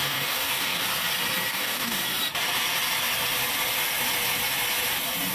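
Large band saw running as its blade rips lengthwise through a wooden plank being fed along the fence, a steady hissing saw noise with a faint hum beneath it and a brief dropout about halfway.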